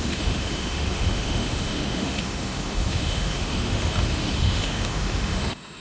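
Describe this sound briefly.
Outdoor field ambience.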